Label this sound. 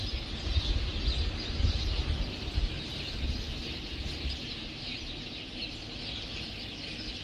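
birds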